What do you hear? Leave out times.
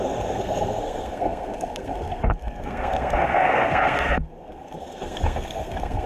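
Muffled underwater sound of a scuba diver's regulator breathing and exhaust bubbles, heard through the camera's waterproof housing.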